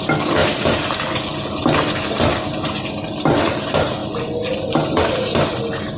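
Spatula stirring chicken and masala in a steel karahi, scraping and knocking irregularly against the sides of the pan.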